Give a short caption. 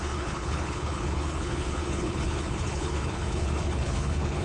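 Diesel truck's engine and road noise heard from inside the cab while driving: a steady low rumble.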